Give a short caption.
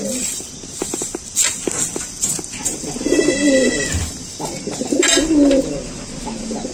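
Doves cooing over and over, in short groups of low rising-and-falling notes, with some higher chirps from another bird and a few small clicks.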